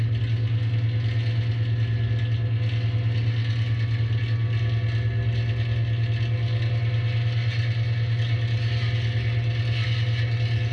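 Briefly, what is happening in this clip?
Electric guitar laid flat and played through a chain of effects pedals, giving a loud, steady low drone with a noisy, rattling layer on top that barely changes.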